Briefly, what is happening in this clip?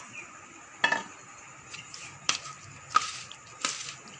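A spoon stirring a thick, wet mix of yogurt, soaked pakoras, onion and tomato in a bowl.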